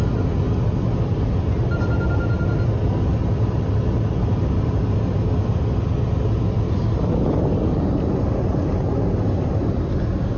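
Steady road and engine rumble heard inside a moving car's cabin, with more wind noise coming in during the second half.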